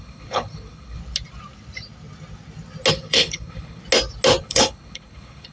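Light metal-on-metal taps: a bolt used as a drift knocking a sewing machine's thread-tension assembly gently into its seat. One tap shortly after the start, then a run of five sharper taps about two and a half to four and a half seconds in.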